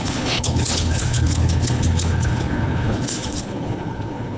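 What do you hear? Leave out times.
Grooming scissors snipping through a Persian cat's long fur in quick runs of crisp cuts with short pauses between.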